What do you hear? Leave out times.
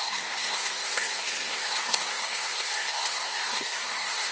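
Stepper motors of small homemade GRBL pen plotters running as they draw curves: a whine that keeps rising and falling in pitch with the pen's speed.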